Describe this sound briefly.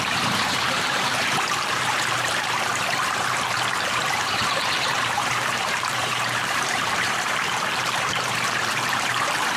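Shallow creek water running and trickling over rocks in a steady splashing rush.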